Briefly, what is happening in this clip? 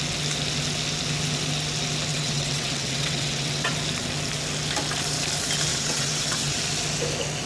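Shrimp frying in butter and canola oil in a skillet, a steady sizzle, with a steady low hum underneath.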